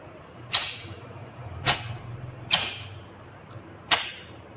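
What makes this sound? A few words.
parakeet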